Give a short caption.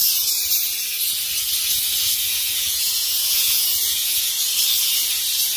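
Harbor Freight handheld steam cleaner jetting steam through its brush nozzle onto a car seat: a steady, loud, high-pitched hiss.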